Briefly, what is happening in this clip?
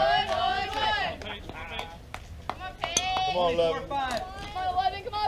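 Several girls' voices chanting and cheering together in a softball team cheer.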